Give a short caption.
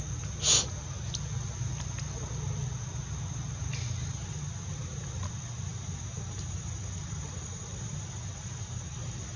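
Steady, high-pitched drone of an insect chorus.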